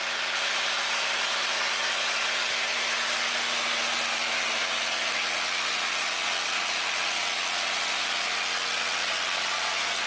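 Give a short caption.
Kohler 135 kW natural gas generator set running steadily at constant governed speed, its Cummins G-855 inline-six gas engine giving a loud, even drone: a steady low hum under a broad hiss, with no change in speed.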